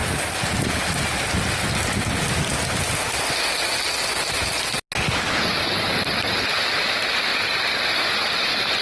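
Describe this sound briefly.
Heavy rain falling steadily, a dense even hiss of a downpour on the ground and rooftops.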